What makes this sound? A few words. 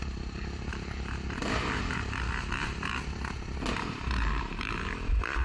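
dirt bike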